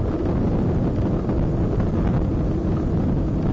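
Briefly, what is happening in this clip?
Steady wind buffeting the microphone of a camera mounted on a moving road bike, a loud, even rumble that is heaviest in the low end.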